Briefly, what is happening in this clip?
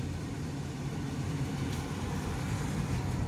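Steady in-cabin noise of a car driving: a low engine hum under the hiss of tyres on wet asphalt.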